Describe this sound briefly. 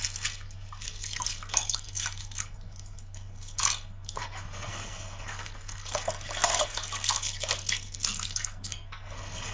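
A wet sponge coated in crystallized laundry-detergent paste squeezed and wrung by hand over a plastic tub, squelching as soapy blue liquid streams and drips back into the tub in irregular surges.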